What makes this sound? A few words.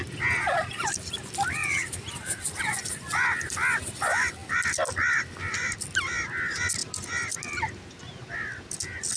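francolin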